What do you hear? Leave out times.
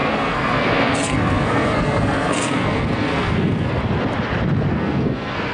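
Boeing 787 Dreamliner's twin jet engines on final approach with the landing gear down.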